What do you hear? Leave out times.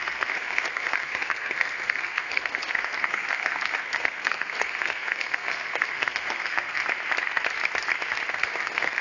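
Audience applauding: dense, steady clapping from many hands that keeps up without a break.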